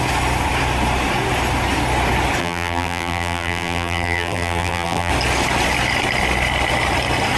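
Fire engine running steadily at the scene with an even low hum, its pump supplying the hose lines, under a steady broad hiss.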